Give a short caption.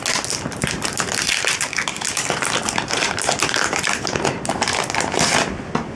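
Foil wrapper of a Yu-Gi-Oh booster pack crinkling as it is torn open and handled.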